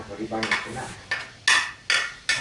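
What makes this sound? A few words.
metal clicks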